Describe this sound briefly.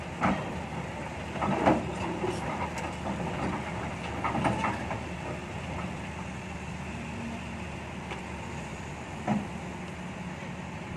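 Heavy diesel excavator engine running steadily as it loads rock and sand into a dump truck, with scattered clunks and knocks from the loading.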